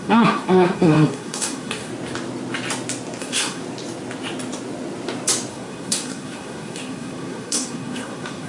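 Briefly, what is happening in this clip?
Snow crab legs being eaten: scattered sharp clicks and smacks of chewing and mouth noises.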